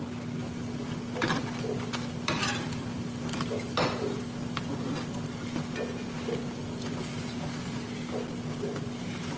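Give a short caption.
Pancakes sizzling in nonstick skillets.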